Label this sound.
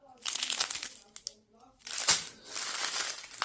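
plastic bag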